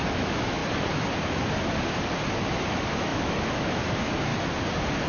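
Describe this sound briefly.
Flood-swollen river rushing through a narrow rock gorge: a loud, steady rush of whitewater rapids.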